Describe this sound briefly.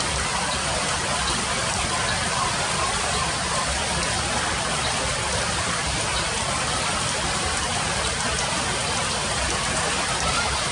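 Light rain falling on broad leaves: a steady, even hiss with a few faint ticks.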